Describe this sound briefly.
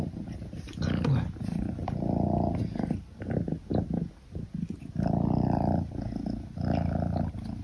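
A tabby kitten purring while it is petted, a low rumble that swells and fades with each breath.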